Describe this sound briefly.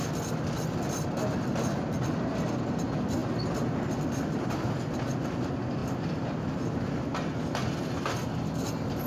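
Passenger train running along the track, heard from aboard at an open carriage door: a steady, loud rumble and rattle of wheels and carriage.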